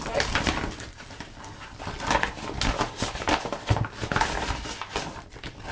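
Plastic packaging crinkling and rustling in irregular crackles while a hanging fabric storage organiser is handled and pulled about.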